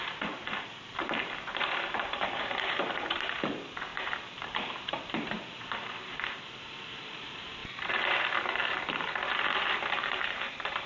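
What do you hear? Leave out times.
Battery-powered Lego rubber-band minigun firing: its electric motor and worm-gear gearbox rattling with a dense stream of clicks as rubber bands release, with wooden blocks clattering as they are knocked down.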